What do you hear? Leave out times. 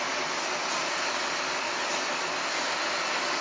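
Electric coffee grinder grinding beans.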